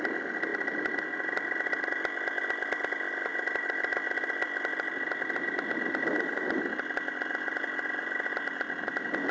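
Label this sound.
paramotor engine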